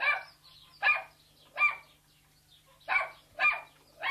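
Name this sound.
dog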